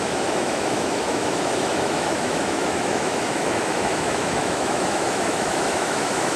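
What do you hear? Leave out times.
Pre-storm surf breaking in several lines and washing up a sand beach, heavy with stirred-up sand: a steady, continuous rush with no separate crashes standing out.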